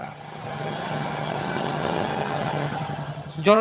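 Street traffic noise: vehicle engines running, a steady mix of pitched engine hum over a haze of road noise that slowly grows louder.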